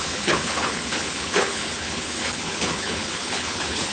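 A few faint light clicks and taps of a chef's knife and coriander being handled on a plastic cutting board, the sharpest about one and a half seconds in, over a quiet steady hiss.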